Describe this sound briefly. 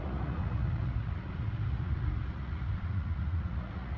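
Business jet's engines at takeoff power, a loud, steady noise through the takeoff roll and climb-out.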